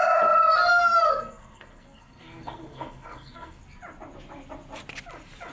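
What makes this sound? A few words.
rooster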